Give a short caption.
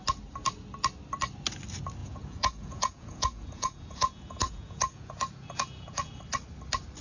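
Hands rubbing fresh leaves hard over a sandstone slab, a loud, steady scraping rustle.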